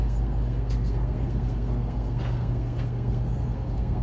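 Steady low rumble of a THSR 700T high-speed train heard from inside a passenger car as it runs toward a station stop, with a few faint light clicks.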